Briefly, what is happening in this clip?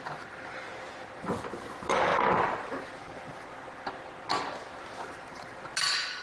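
Metal parts of an aircraft wheel and brake assembly clinking and clanking as they are handled: a few separate knocks.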